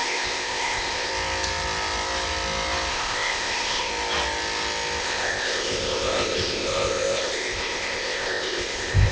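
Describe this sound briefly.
Electric dog-grooming clippers with a #5 blade running steadily, a motor hum as they cut through a dog's coat.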